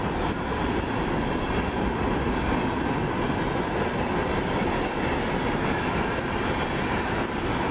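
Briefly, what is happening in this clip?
Freight cars of a CSX mixed freight train rolling past close by: a steady, loud rush of steel wheels on the rails.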